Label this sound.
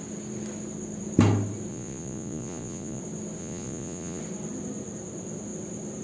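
glass bowl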